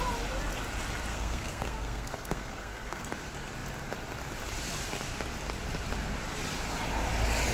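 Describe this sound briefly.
Rainy street ambience: a steady hiss of rain and wet road.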